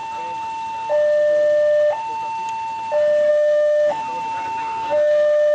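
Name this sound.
crossing siren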